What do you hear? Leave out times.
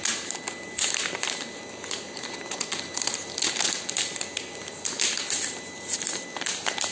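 Plastic retail packaging of a phone case crinkling and crackling as it is opened and the case is pulled out.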